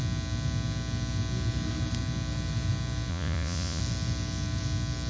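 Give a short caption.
Steady electrical mains hum and buzz.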